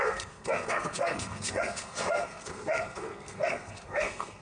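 Dog giving a string of short barks, about two a second and unevenly spaced.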